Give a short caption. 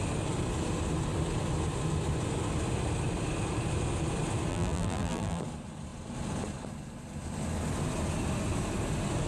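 Steady in-cab driving noise of a 1979 Dodge D300 pickup with a 360 four-barrel V8 at road speed: engine rumble blended with tyre and wind noise.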